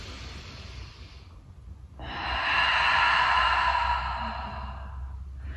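A woman's deep cleansing breath: a faint inhale through the nose, then about two seconds in a long, louder exhale through the open mouth that tapers off over about three seconds.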